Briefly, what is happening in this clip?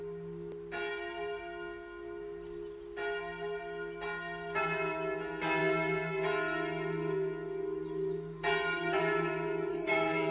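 Church bells ringing, each stroke leaving a long, steady hum.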